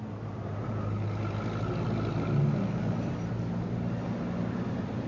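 City street traffic, with a heavy vehicle's engine running as a low, steady drone that builds over the first second or so and then holds.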